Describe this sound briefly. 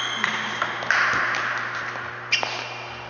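Table tennis rally.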